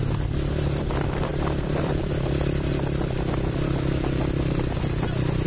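Small trail motorcycles' engines running while riding, a steady, unchanging engine note.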